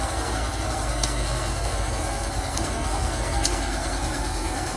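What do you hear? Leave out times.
Diesel locomotive engine running at low speed.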